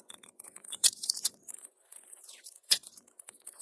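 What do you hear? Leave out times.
Foil seal being peeled off a Kinder Joy's plastic treat cup.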